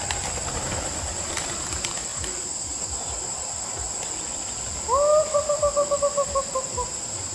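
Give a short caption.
Chickens.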